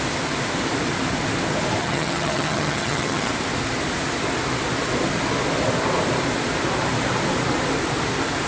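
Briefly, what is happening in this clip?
Steady rushing of running water, an even hiss-like roar.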